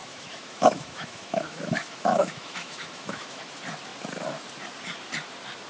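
Small dog vocalising in short bursts while play-fighting with a cat. Four quick, louder ones come between about a half and two seconds in, then fainter ones.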